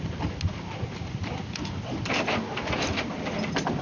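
A husky-type dog running over dry leaves: irregular footfalls and rustling that grow busier in the second half, with light jingling, likely its collar tags.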